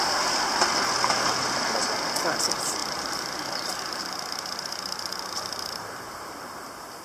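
Street traffic: a motor vehicle's engine running and slowly fading away, with voices in the background.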